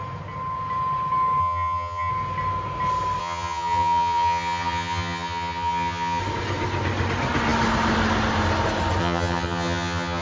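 A FrontRunner commuter train of bilevel coaches rolls past with a steady high whine that dips slightly in pitch partway through. Near the end, the diesel locomotive pushing at the rear goes by, with a deep engine rumble and louder rolling noise.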